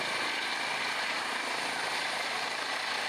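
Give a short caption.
Airbus H135-type air ambulance helicopter, with a shrouded tail fan, lifting off and climbing away. Its rotor and turbine noise is loud and steady throughout.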